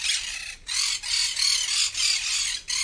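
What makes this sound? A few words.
bird flock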